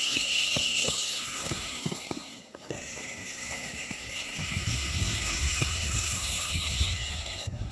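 Electric motor and gearbox of a 4WD RC crawler whining, the pitch wavering as the throttle is blipped to push through sticky wet snow that gives the tyres little grip. A low rumble joins in about four and a half seconds in.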